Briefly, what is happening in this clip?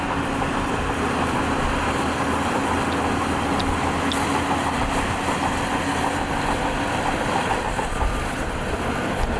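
Diesel engines of heavy earthmoving machinery, a dump truck and bulldozer at work, running steadily under load, with scattered short knocks and clanks.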